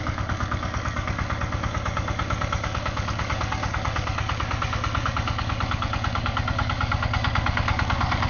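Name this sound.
tractor engine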